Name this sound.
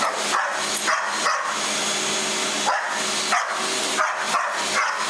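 dog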